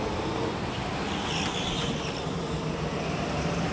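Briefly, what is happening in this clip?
Racing kart's motor running at racing speed, its note rising and falling slightly through the corners.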